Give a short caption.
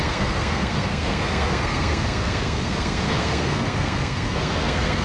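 Heavy wind buffeting on the microphone of a Kawasaki jet ski running at steady speed across open water, with the engine and water rushing underneath.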